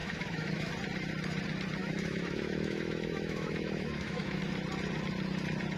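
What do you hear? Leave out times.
Tour bus diesel engine running as the bus pulls slowly uphill.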